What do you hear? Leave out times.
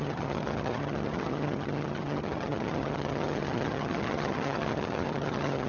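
Steady wind noise buffeting the microphone on a moving motorcycle, with the rush of the ride underneath and no distinct engine note.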